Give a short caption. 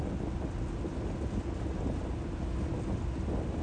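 Steady loud rumble of a bus engine and road noise heard inside the driver's cab while the bus drives at speed, with a faint steady whine running through it.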